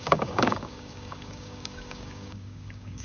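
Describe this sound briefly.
A small boat's motor running with a steady low hum.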